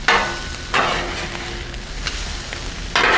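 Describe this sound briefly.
Hash browns and chorizo sizzling in oil on a steel flat-top griddle, with two metal spatulas scraping and turning the food on the plate in several loud strokes, and a few sharp clicks from popping fat and spatula taps.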